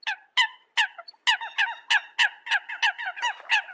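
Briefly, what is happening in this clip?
A flock of Eurasian coots calling: many short, sharp calls overlapping in a rapid, nearly unbroken chatter, with a few brief pauses.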